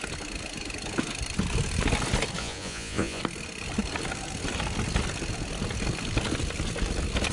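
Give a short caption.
Mountain bike rolling downhill on a stony dirt singletrack: a steady low rush of wind on the camera's microphone and tyre noise, with the bike rattling and knocking over rocks and roots, louder jolts several times.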